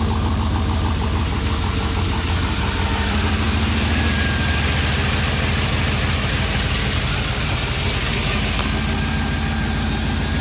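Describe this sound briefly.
Turbocharged 5.3-litre GM V8 idling steadily just after start-up, with a fairly stock-sounding idle.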